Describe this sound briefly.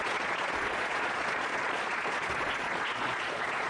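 Audience applauding.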